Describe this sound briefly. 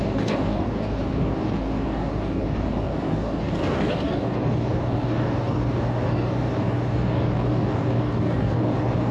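Semi-truck's diesel engine and road noise heard inside the cab while cruising on the highway, a steady rumble.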